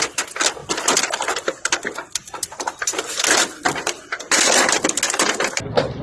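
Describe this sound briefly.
Rapid sharp clicks and several louder crunching, crackling bursts as a man works at a car's side window, demonstrating how he breaks car glass.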